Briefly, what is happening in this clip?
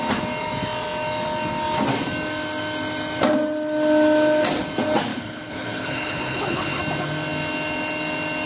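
Hookah charcoal briquette press machine running.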